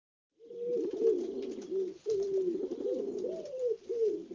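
Pigeons cooing: a steady run of rising-and-falling coos that starts about half a second in, after a brief silence.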